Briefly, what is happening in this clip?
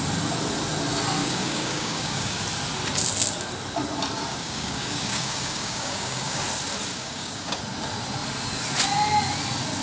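Radish-stuffed paratha frying in oil on an iron tawa.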